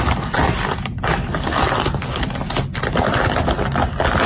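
Brown kraft-paper padded mailer crinkling and crackling as it is torn open and handled by hand, with a brief, louder rustle near the end.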